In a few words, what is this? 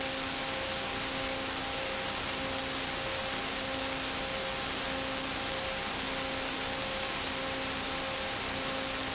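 radio static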